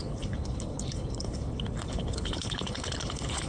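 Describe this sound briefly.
Mute swan dabbling for seeds in shallow water, its bill splashing and sifting at the surface, over a steady low wash of water. Other birds call in the background.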